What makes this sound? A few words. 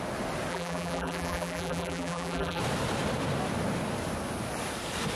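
ocean waves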